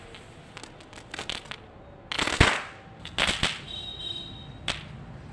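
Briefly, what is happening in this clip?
Firecracker going off: a fizz of sparks broken by a string of sharp bangs.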